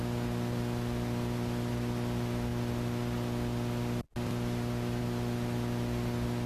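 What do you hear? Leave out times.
Steady electrical hum with hiss: several steady tones stacked together, strongest low down.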